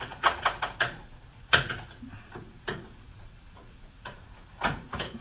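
An insulated screwdriver's metal tip clicking and tapping against the microwave capacitor's terminals and the grounded metal chassis while the capacitor is being shorted out to discharge it. There is a quick run of clicks about half a second in, the sharpest click about one and a half seconds in, and a few scattered taps after that.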